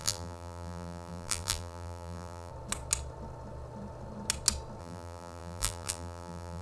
Sound effects > Objects / House appliances
OBJWrite-Blue Snowball Microphone Retractable Pen, Top, Clicking Nicholas Judy TDC
A retractable pen top clicking.
retractable-pen, Blue-Snowball, Blue-brand, click, top